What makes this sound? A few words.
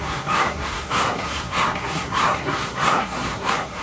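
rasping strokes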